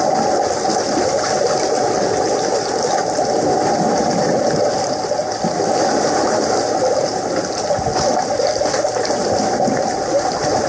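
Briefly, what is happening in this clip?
Steady rush and splash of water in a narrow rock gully, a continuous noise without breaks.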